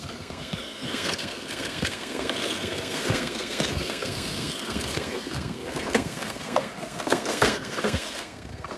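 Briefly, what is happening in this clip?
Red plastic sled dragged over snow: the hull scraping and hissing across the surface.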